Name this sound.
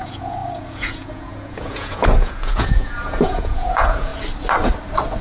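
car door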